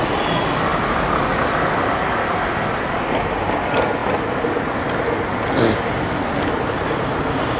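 Steady road traffic noise from passing cars on a city street.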